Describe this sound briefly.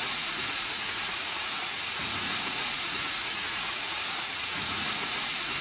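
HK-30 portable oxy-acetylene cutting machine's torch flame-cutting steel plate: a steady, loud hiss of the flame and cutting-oxygen jet.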